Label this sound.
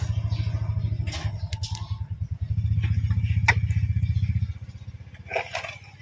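engine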